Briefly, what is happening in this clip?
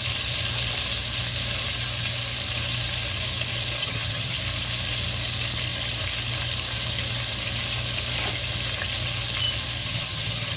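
Chicken pieces sizzling in hot oil in a stainless steel pot, a steady high hiss, with a few sharp clinks of a metal slotted spoon against the pot as the pieces are turned. A steady low hum runs underneath.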